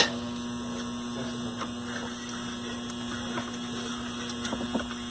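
Steady low electrical mains hum, with a few faint clicks.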